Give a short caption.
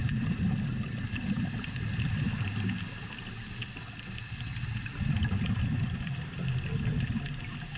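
Scuba regulator breathing heard underwater through a camera housing.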